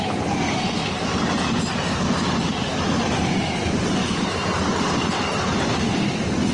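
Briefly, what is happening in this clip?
Indian Railways EMU local train approaching and passing close by at speed.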